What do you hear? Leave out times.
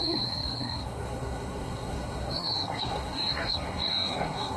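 Wild birds calling in woodland.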